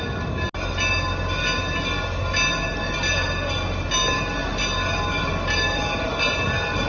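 Bells of several geared steam locomotives ringing at the same time, their strokes overlapping about once or twice a second, over the low rumble of the locomotives running past.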